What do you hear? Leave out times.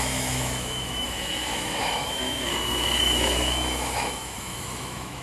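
Funcopter electric RC helicopter in flight: a steady high motor whine over the whir of the rotor blades.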